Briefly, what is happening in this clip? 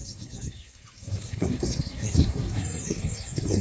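Chopi blackbirds (pássaros-pretos) calling: a steady stream of quick, high whistled notes sliding up and down, several birds overlapping.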